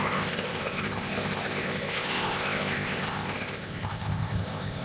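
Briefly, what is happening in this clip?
Unlimited 4400-class rock-racing cars' engines revving hard in repeated bursts as they climb over boulders.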